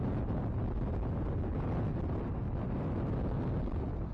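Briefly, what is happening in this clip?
Wind rumbling steadily on the microphone, with waves breaking on the shore beneath it.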